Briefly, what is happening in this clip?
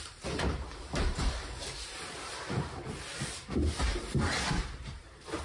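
Broom sweeping and scraping on a bare wooden subfloor while flooring is pulled up.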